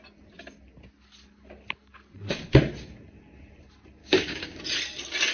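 Clinking and clattering of kitchenware: scattered small clicks, one loud knock about two and a half seconds in, then a busier run of clatter near the end.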